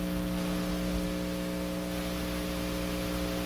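A steady low electrical hum, several steady tones at once, over a faint hiss, unchanging throughout.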